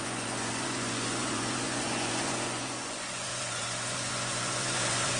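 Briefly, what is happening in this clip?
Rice combine harvester running steadily as it cuts and threshes ripe rice, its engine and machinery giving a steady drone.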